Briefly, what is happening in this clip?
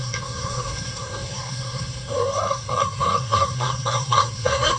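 Bantam chickens clucking and calling.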